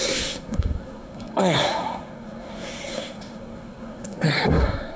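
A man breathing hard through the burn of very hot chilli sauce: a heavy exhale, then a short voiced sound falling in pitch about one and a half seconds in, and another short one near the end. Two dull knocks, about a second in and near the end.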